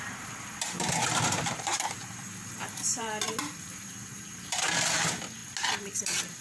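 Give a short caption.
Spatula stirring and scraping meat and vegetables in a wok, with repeated clanks against the pan and a light sizzle.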